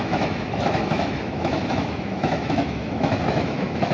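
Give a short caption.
Freight train of tank wagons passing close at speed.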